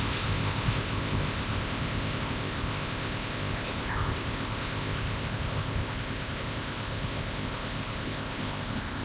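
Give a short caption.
Steady rush of a waterfall cascade pouring over rocks.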